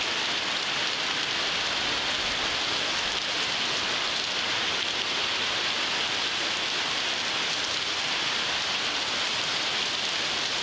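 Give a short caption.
Heavy rain falling steadily onto a lake's surface: a dense, even hiss of drops hitting the water.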